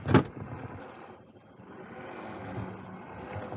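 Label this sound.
RC truck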